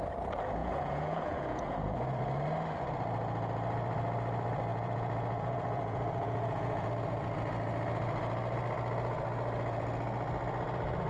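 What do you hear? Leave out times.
Off-road SUV's engine under light load while crawling over logs.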